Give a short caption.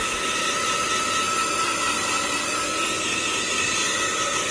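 Handheld hair dryer running steadily: a rushing airflow with a constant high whine.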